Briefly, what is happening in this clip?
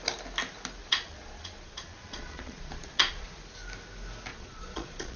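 Kittens' claws and paws tapping and scratching at a carpeted scratching board and on a tile floor during play.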